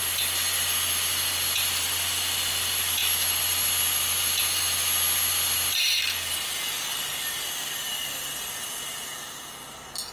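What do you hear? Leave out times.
An opened computer hard drive spinning its aluminium platter under power: a steady high-pitched whine over a low hum.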